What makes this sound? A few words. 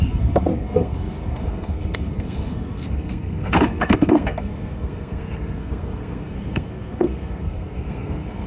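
vehicle, coffee equipment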